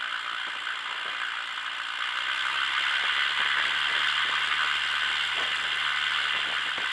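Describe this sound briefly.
Piper Cherokee's Lycoming six-cylinder engine running at low taxi power, a steady low hum behind a strong hiss, with light rattling as the plane rolls over grass.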